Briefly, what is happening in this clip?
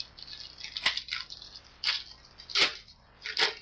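Crinkling and tearing of a foil trading-card pack wrapper as it is opened: a run of short, sharp crackles.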